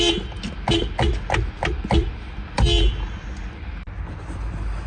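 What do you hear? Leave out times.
Car horns of several Japanese cars, Hondas among them, each pressed in turn.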